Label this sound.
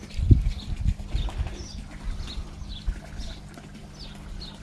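bird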